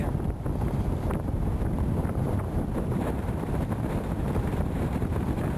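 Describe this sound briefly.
Steady wind buffeting the microphone over the low rumble of a vehicle driving on a gravel road, heard from the open back of a pickup truck.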